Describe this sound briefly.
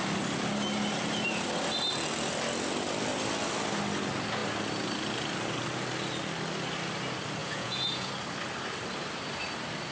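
Road traffic crossing a railway level crossing: a heavy dump truck's diesel engine running at low speed as it crawls over the tracks, with cars and motorcycles passing.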